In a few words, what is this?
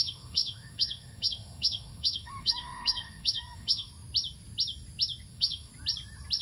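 bird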